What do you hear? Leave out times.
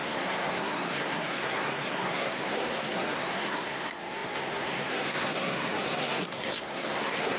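Sea waves washing over a rocky shoreline, a steady rushing.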